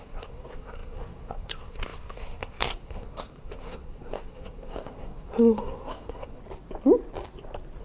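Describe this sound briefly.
Close-miked eating: steady chewing and crunching of spicy stir-fried squid and pork belly with glass noodles and raw green pepper, full of small wet mouth clicks.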